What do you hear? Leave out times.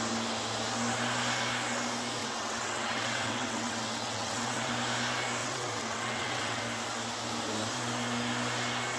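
Small Bissell vacuum cleaner running on a thick shag rug: a steady motor hum and rushing air, shifting slightly as it is pushed back and forth.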